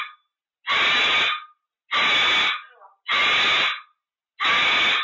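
A pet parrot giving loud, evenly repeated screeching calls, each just under a second long, about one every 1.2 seconds.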